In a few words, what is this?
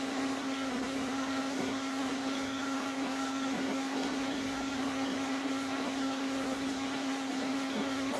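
welding arc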